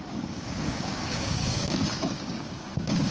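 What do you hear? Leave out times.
Fireworks display going off: a run of about nine sharp bangs at uneven intervals, some in quick pairs, each trailed by a low echoing rumble.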